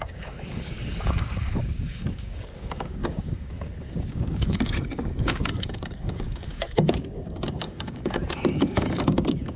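Wind rumbling on the microphone, with irregular clicks and knocks of gear being handled against a plastic kayak hull; the loudest knock comes about seven seconds in.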